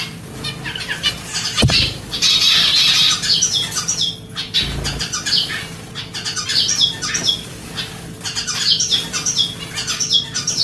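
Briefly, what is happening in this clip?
Zebra finch bathing in shallow water: repeated bursts of rapid wing-fluttering and splashing with short pauses between them.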